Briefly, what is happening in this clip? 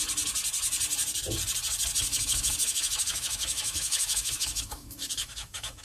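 Felt nib of a Stampin' Blends alcohol marker scrubbing on cardstock in quick back-and-forth colouring strokes, a faint, steady scratchy rubbing.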